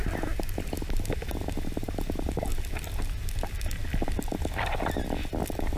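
Underwater sound picked up by a camera in its housing: a steady low rumble of water with many irregular small clicks and knocks, and a brief louder muffled noise about five seconds in.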